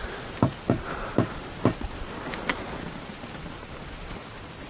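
Four sharp clicks in quick succession, about a third to half a second apart, then two fainter clicks, over a faint steady high-pitched tone.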